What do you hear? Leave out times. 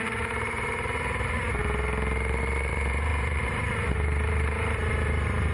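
Suzuki GSX-R 600's inline-four engine running hard at high revs, heard from onboard. The pitch climbs slowly.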